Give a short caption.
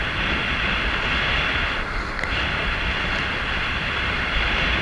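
Kiteboard skimming fast over shallow water: a steady rush of water under the board with wind buffeting the action camera's microphone.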